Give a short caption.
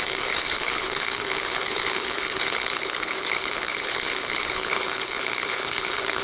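A $99 Harbor Freight wire-feed welder turned up to its maximum setting, running one long continuous arc on 11-gauge steel stock.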